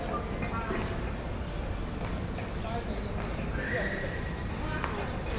Chat with a group of elderly, Kids game sound, The distant sound of the MRT train, Aircraft flying through, Traffic Noise, Binaural recordings, Sony Pcm d50+ Soundman OKM II
9 October 2013, 13:45